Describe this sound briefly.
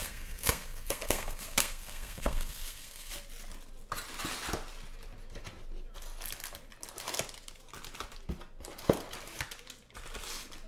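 Crinkling and tearing of wrapping as a Panini Prizm football card box is opened, with many sharp rustles and clicks. The foil card packs crinkle as they are lifted out and stacked.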